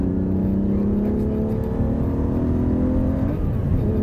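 Aston Martin DBS's V12 engine accelerating hard, heard from inside the cabin over a heavy low road and wind rumble, its note rising steadily in pitch. About three and a half seconds in the note breaks and drops with an upshift of the six-speed manual, then pulls on at the lower pitch.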